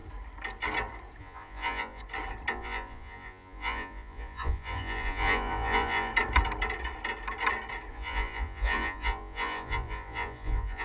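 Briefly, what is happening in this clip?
Rush of water and wind aboard an S2 9.1 racing sailboat under sail.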